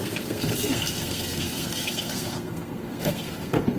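Water running from a tap, a steady hiss that stops about two and a half seconds in. Then two sharp knocks, as the frying pan is set down on the gas burner.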